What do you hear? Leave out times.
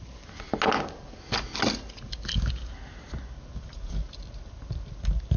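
Metal hand tools being handled: round-nose jeweler's pliers and a wire crimper clicking and knocking, with scattered sharp clicks.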